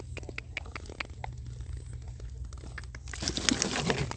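Hands rummaging through dry leaf litter, twigs and soil, making many small crackles. About three seconds in it turns to a louder rustle and crinkle as a hand pushes through grass and a plastic bottle, with a short thump near the end.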